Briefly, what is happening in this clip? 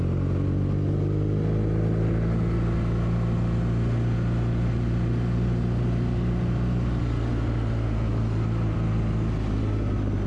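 BMW R nineT's 1170 cc air/oil-cooled boxer twin running while riding in town traffic, its pitch rising and falling gently a few times as the throttle is eased on and off.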